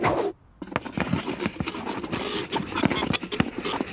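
Chalk scribbling and scratching fast across a blackboard, a dense scratchy run starting about a second in.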